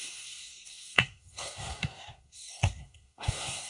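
Wooden rolling pin rolling biscuit dough flat on a floured cutting board: faint rubbing strokes with three light knocks.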